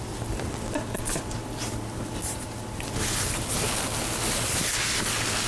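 A few soft chewing clicks about half a second in, then a napkin rustling as it is rubbed over the face for about two seconds near the end.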